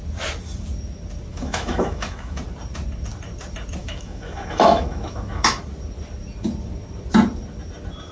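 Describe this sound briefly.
Tools and metal parts knocking and clanking on the cast-iron crankcase and crankshaft of an International Harvester Type M 3 hp engine as the crankshaft is being removed.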